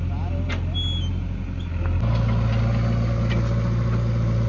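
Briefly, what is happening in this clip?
JCB 3DX backhoe loader's diesel engine running steadily under working load.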